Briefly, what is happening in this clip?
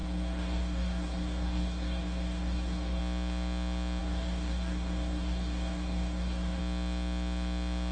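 Steady electrical mains hum and buzz, several fixed tones over a hiss: interference in the recording that drowns out everything else.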